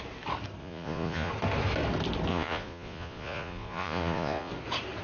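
A plastic bowl is handled and set inside a wire bird cage, giving a series of separate knocks and rattles, the loudest about one and a half seconds in and again about three and a half seconds in.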